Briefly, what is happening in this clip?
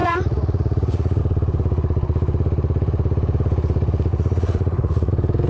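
Dirt bike engine running steadily under way on a dirt track, heard from a helmet camera, with wind on the microphone.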